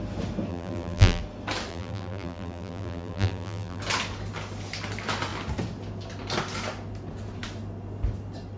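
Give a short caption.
Kitchen items being handled, picked up and set down on a worktop.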